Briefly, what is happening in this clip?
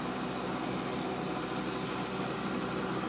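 Robinson R22 helicopter running on the ground, its piston engine and rotor giving a steady drone.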